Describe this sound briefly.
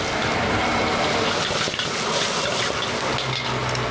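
Rice stir-frying in a carbon-steel wok over a high gas flame: steady sizzling with the metal spatula scraping and now and then clanking sharply against the wok, over a steady low roar of the burner.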